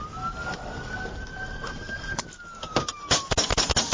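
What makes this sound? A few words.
gunshots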